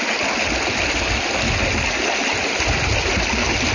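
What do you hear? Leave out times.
Shallow rocky stream running and gurgling over boulders.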